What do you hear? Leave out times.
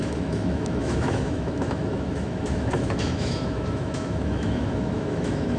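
Cabin noise inside a moving bus.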